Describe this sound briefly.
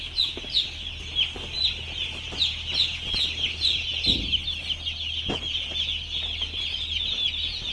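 Hundreds of day-old broiler chicks peeping all at once: a dense, continuous chorus of short high chirps overlapping one another, with a low steady hum underneath.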